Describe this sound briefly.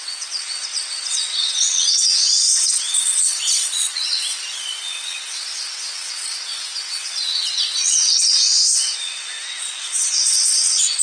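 Small birds chirping and calling in short bursts of high chirps, some with quick falling glides, over a faint steady hiss.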